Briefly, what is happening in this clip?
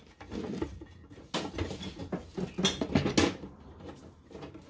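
Irregular metal clanks and knocks as an electric winch and its steel hitch-receiver mount are handled and shifted on a workbench.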